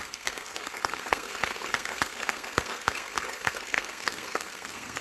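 Audience applauding, many hands clapping at once; the clapping eases off near the end.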